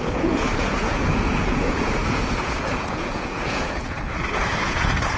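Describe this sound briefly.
Wind rushing over an action camera's microphone, mixed with a mountain bike's tyres rolling and rattling at speed over snow and then loose rock, a steady loud rush of noise.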